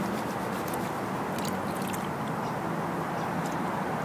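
Water sloshing and washing in a plastic gold pan as it is swirled and dipped in a tub, with faint gritty clicks of gravel and sand moving over the pan's riffles.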